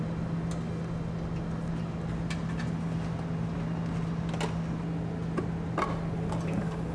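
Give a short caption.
Scattered light clicks and knocks of wires and plastic being handled as a pull wire and wiring harness are fed up under a car's rear bumper, over a steady low hum.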